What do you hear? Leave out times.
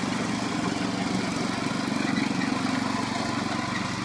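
Struck MagnaTrac mini crawler dozer's small gas engine running steadily as the machine is driven.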